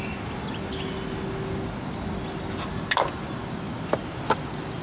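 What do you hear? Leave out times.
Rubber spark plug wire boots being pulled off and pushed onto distributor cap terminals, making a scattered handful of sharp clicks and snaps.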